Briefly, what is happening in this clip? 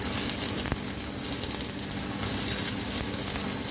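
Electric arc welding on a steel truck rim: a steady crackling sizzle of the arc.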